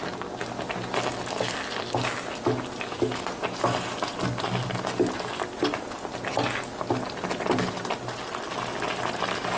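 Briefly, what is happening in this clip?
Spaghetti simmering in a creamy liquid in an enamelled pot, bubbling steadily.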